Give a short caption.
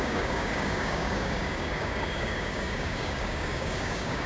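Freight train cars (tank cars and covered hoppers) rolling steadily past.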